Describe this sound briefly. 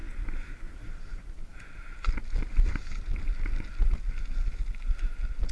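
Wind buffeting the microphone and tyre rumble from a hybrid bicycle ridden at speed on a paved trail.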